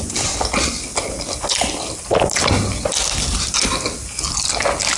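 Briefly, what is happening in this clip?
Close-up eating sounds: crunchy bites and chewing of a fried potato-and-pea samosa and mouthfuls of Maggi noodles, with irregular crisp crackles, a few of them loud.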